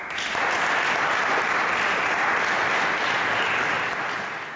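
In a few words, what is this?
audience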